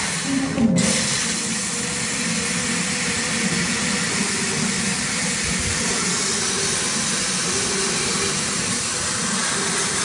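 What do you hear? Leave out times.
Laser tube-cutting machine's assist gas hissing steadily from the cutting head's nozzle as it cuts a rotating metal tube.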